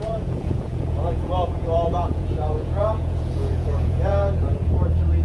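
A boat's engine running steadily, a low rumble that grows a little louder in the second half, with wind buffeting the microphone.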